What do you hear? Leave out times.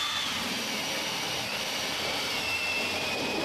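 Cordless drill driving a 2-inch hole saw through the thick polyethylene wall of a rotocast plastic holding tank: a steady whirring grind with a thin whine that drifts in pitch, the cut taking a while because the tank wall is thick.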